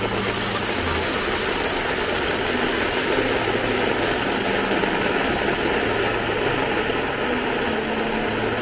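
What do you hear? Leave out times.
Dry white rice poured from a 5 kg plastic bag into a glass storage jar.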